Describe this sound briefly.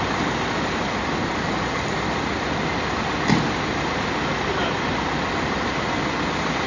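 Steady drone of idling vehicle engines.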